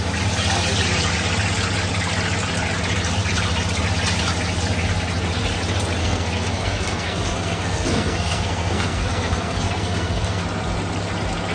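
Kurkure momos deep-frying in hot oil, a steady crackling sizzle over a constant low hum.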